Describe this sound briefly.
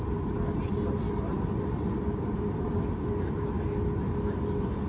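Steady engine noise of a Boeing 737 MAX 8's CFM LEAP-1B turbofans at taxi thrust, heard inside the cabin from a window seat behind the wing, with a constant hum of two steady tones.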